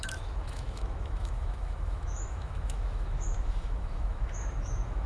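A few short, high bird chirps, roughly one a second, over a steady low rumble.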